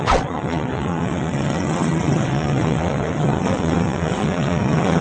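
One sharp metal clack about a third of a second in, as tongs strike the steel skewer of a grilled chicken, over a steady rumble of road traffic.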